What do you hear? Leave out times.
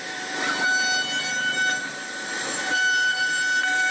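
CNC router spindle running with a steady high whine as its bit carves a decorative relief into a wooden bed panel, with the hiss of the cutter through the wood underneath.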